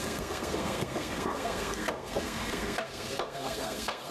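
Heavy machete-style knife chopping a slender car fish into chunks on a wooden cutting board: a run of sharp chops, the loudest four in the second half.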